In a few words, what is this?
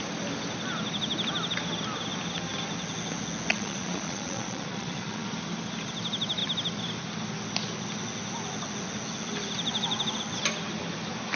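outdoor ambience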